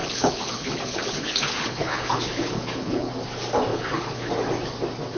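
Water running in a darkroom print wash, with scattered small knocks and splashes over a steady low hum. It cuts off suddenly near the end.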